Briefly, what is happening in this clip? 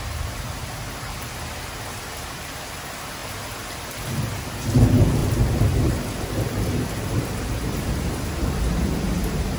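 Heavy rain falling steadily.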